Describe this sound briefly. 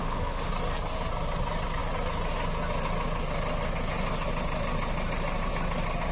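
JCB 3DX backhoe loader's diesel engine running steadily close by.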